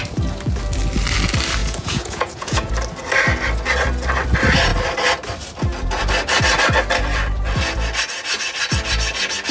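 Zubr grit-200 diamond hand block rubbed back and forth along the cut edge of a porcelain tile, scraping it smooth to take out the chips left by the angle-grinder cut. The strokes turn quicker and more regular near the end.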